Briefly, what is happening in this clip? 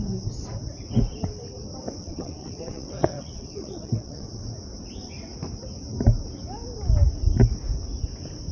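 A steady, high-pitched insect chorus, with scattered low thumps.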